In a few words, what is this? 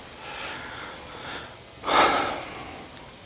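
breathing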